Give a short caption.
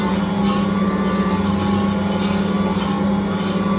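Ankarsrum Original Assistant stand mixer running steadily as its rotating steel bowl kneads pizza dough: a constant motor hum with a faint wavering whine above it.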